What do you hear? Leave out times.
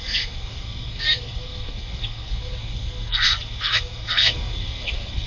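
Grackles giving short, harsh calls: a couple of single calls.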